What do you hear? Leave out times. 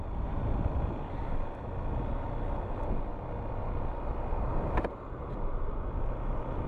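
Motorcycle riding on a mountain road: steady engine and road noise.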